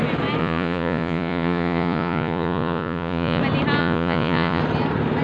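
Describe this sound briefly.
Motorcycle engine running steadily while riding along a road, with wind noise.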